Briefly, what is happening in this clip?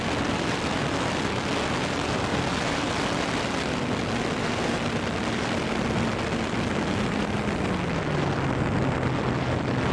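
Airflow rushing over the onboard camera of an Easy Glider Pro RC motor glider in flight, with the hum of its electric motor and propeller underneath.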